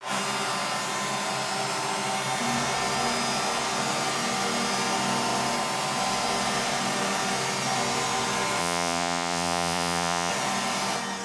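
Hockey arena goal horn for the Victoriaville Tigres, sounding one long, steady, multi-tone blast over a noisy wash. It starts abruptly and breaks off for a moment near the end.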